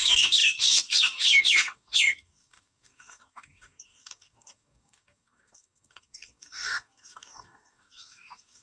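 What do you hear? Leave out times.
House crows at a food bowl.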